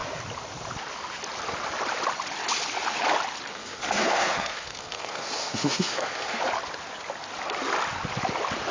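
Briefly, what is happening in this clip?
Small waves washing onto a sandy beach in soft surges of water noise.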